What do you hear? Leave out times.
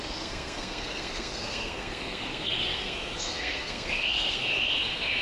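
Meadow birdsong: several small birds singing and chirping, their short high calls overlapping without a break, over a soft steady hiss of outdoor ambience.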